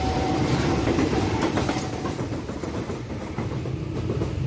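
KAI CC201 diesel-electric locomotive passing close by, its wheels clacking over the rail joints over a steady rumble. The crossing's steady warning tone fades out about half a second in.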